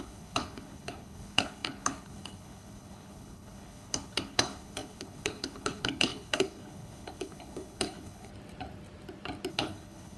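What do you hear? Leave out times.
Metal spoon stirring a drink in a glass jug, clinking irregularly against the glass.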